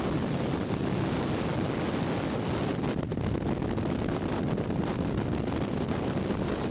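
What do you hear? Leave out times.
Heavy wind noise on the camera's microphone from the skydiver's exit and freefall.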